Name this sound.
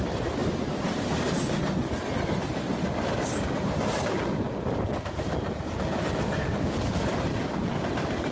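freight train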